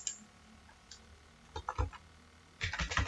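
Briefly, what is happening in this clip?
Typing on a computer keyboard: a few lone keystrokes.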